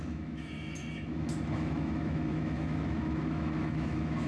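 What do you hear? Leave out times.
A bus running.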